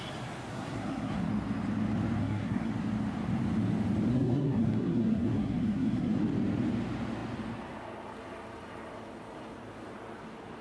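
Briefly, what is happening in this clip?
City street traffic: car engines and tyres passing by, with two louder stretches as vehicles go past.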